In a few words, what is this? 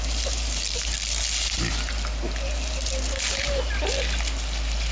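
rooster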